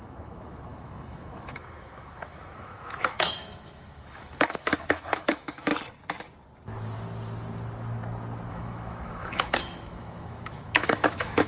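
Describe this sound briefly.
Skateboard rolling on concrete, broken by bursts of sharp clacks and clatters as the board hits the metal rail and the pavement on bailed boardslide attempts.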